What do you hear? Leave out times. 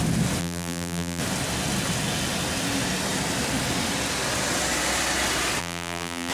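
Steady rain splattering on wet pavement.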